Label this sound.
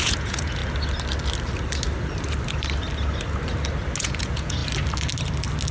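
snack wrapper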